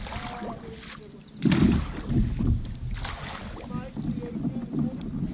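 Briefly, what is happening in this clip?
Handling noise on a plastic fishing kayak.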